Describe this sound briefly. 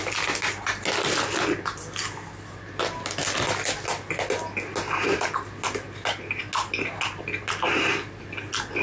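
Popcorn being chewed close to the microphone.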